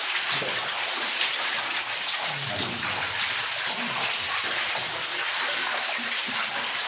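Steady hiss of running water in a cave passage, even and unbroken, with faint voices partway through.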